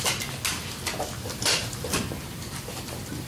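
Room noise with a steady low hum and scattered short clicks and scrapes, the loudest about one and a half seconds in.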